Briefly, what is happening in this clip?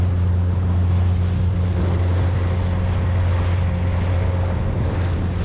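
Outboard motor running steadily as the boat moves at speed, a constant low drone, with the rush of the wake and wind buffeting the microphone.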